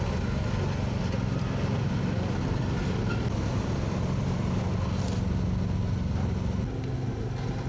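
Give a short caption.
Small engine of a ride-on road roller running steadily.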